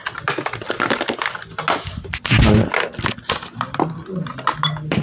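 Handling noise close to the microphone: a run of small clicks and rustles, with one heavier thump about two and a half seconds in.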